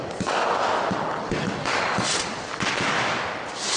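Aerial fireworks going off: a rapid, irregular series of pops and bangs from bursting shells, mixed with bursts of hiss, the loudest hiss near the end.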